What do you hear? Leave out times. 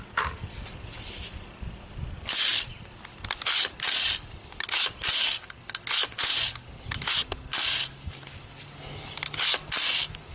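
Smith & Wesson M&P15 AR-15-style rifle being handled by hand: dozens of sharp metallic clicks and clacks from its controls and action, often in quick pairs or small clusters. No shots are fired.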